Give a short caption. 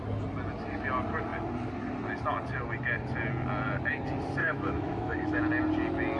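Several V8-engined racing cars lapping a circuit, passing one after another.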